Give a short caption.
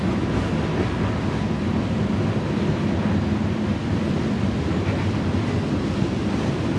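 Freight train cars rolling past, a steady rumble of steel wheels on rail, with a faint thin high whine.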